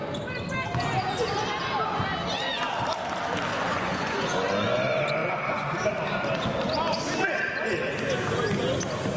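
Basketball game sounds in a large echoing gym: a basketball bouncing on the hardwood court amid continuous overlapping voices of players and spectators calling out and talking.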